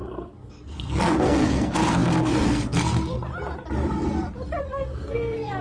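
Lion roaring behind a zoo fence in three loud, rough bursts about a second long each, then quieter.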